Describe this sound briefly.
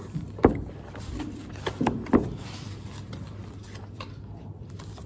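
A paperback book handled on a table: a few knocks as it is moved and set down.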